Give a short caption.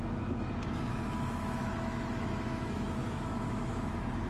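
ASV RT-40 compact track loader's diesel engine running under load, heard from inside the cab, its pitch shifting a few times as the machine drives and works its loader arms.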